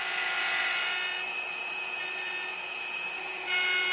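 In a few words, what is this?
milling machine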